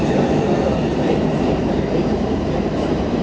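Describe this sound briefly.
Stockholm Metro C14 subway car running through a tunnel, heard from inside the car.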